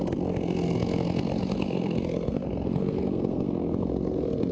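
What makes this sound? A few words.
chainsaw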